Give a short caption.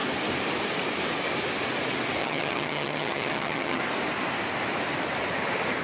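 Swollen river water rushing steadily through and past a bamboo fish weir, with water pouring through gaps in the fencing.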